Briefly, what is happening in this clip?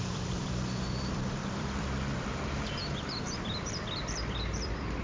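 Steady street noise with a low engine hum from road traffic.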